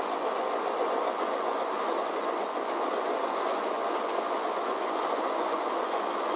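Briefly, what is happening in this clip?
Kartar TAF 360 rice combine harvester working through the crop: engine and threshing machinery running with a steady mechanical clatter.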